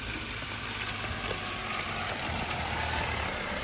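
Engine of a small 4x4 off-roader running at low speed as it drives slowly along a snowy gravel track, getting a little louder as it comes close, about two and a half seconds in.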